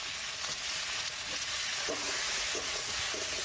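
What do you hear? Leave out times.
Green tomato wedges sizzling in hot oil in a metal kadai, a steady frying hiss throughout.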